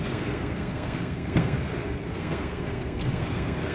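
Steady drone of a container ship's machinery, with a faint steady hum and one short knock about one and a half seconds in.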